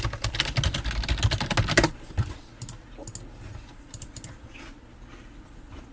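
Computer keyboard typing and clicking: a quick run of keystrokes for about two seconds, then a few scattered, fainter clicks.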